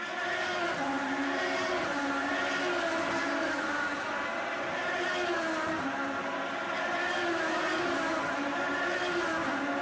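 Engines of several IndyCar race cars, 3.5-litre Honda V8s, running at racing speed, their pitch repeatedly rising and falling as the cars accelerate and brake.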